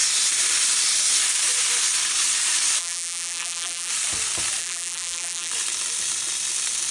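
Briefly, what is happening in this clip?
Margarine sizzling as it melts in hot oil in a frying pan while a spatula pushes it around.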